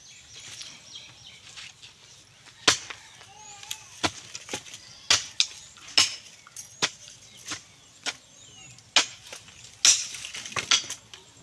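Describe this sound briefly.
Hand hoe chopping into soil to dig a planting hole.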